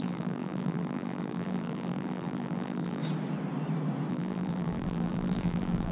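Steady low rush of flowing river water, with a few short high chirps over it. A low rumble joins about four seconds in.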